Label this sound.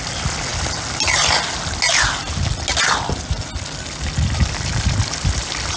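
sizzling food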